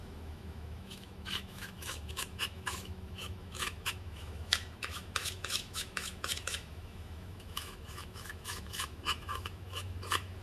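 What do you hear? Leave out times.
Pressed eyeshadow being scraped and crumbled out of a palette's pans with a small pointed tool: quick dry scratching strokes in short runs, with brief pauses between.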